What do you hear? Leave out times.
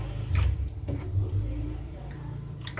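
Water scooped with a plastic dipper and poured over raw fish pieces in an aluminium pot, with a low rumble of handling noise and a few knocks. After a sudden drop to quiet, one loud sharp click from the gas stove's knob being turned to light the burner.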